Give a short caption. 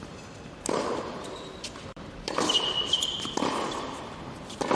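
Tennis practice rally on an indoor hard court.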